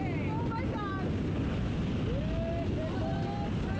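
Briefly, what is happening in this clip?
Loud, steady engine and wind noise inside the cabin of a small skydiving aircraft in flight, with voices calling out over it.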